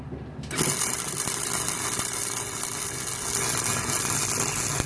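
Arc of a Harbor Freight 125-amp, 120-volt flux-core wire welder striking under a second in, then crackling and sizzling steadily as a bead is run on steel bar. One sharp crack stands out near the end.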